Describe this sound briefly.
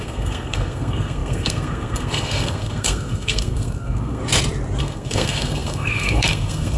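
Dry twigs being snapped and handled as kindling for a wood fire.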